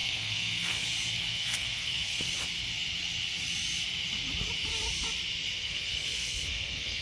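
Cicada chorus: a loud, steady, high-pitched buzz that holds unbroken throughout.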